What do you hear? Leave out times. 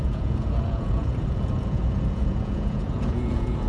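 Car cabin noise while driving: a steady low rumble of engine and tyres on the road.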